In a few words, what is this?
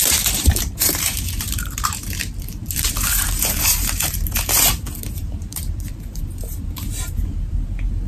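plastic wrapper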